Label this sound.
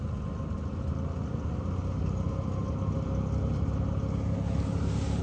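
tractor thresher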